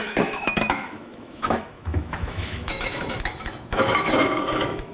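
Metal cookware clinking and clattering, with several sharp knocks: a small pot being handled and set on the stove. A brief metallic ring sounds about three seconds in.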